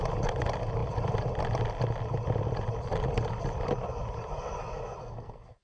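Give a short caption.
Loud, continuous rattling and rushing noise from a bike-mounted camera riding a rough, rocky mountain-bike trail.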